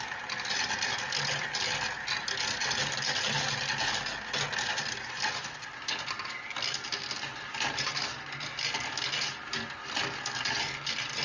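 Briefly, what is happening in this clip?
Plastic marble run with a motorized chain elevator: the lift's small electric motor runs with a steady hum while marbles clatter and click in quick succession along the plastic tracks and spirals.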